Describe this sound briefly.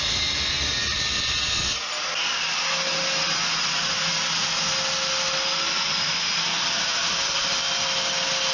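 Electric angle grinder cutting and grinding an exhaust pipe: a steady high whine over a loud rasping hiss.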